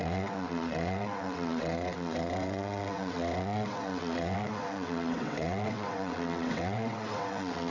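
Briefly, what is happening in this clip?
Yamaha YL2C Trailmaster 100 two-stroke motorcycle engine running steadily.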